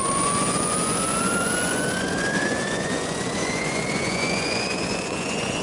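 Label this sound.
engine whine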